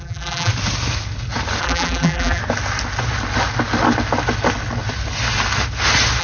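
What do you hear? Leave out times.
Plastic bubble wrap being handled and pulled apart.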